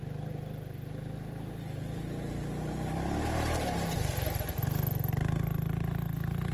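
Honda TRX500 quad's single-cylinder four-stroke engine running as it drives through shallow water, with a rush of splashing about three and a half seconds in as it comes out onto the shore. The engine runs louder after that.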